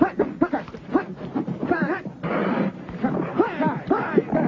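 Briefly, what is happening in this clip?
Cheetahs snarling over a springbok kill while men shout at them to drive them off, a busy string of short cries that rise and fall in pitch.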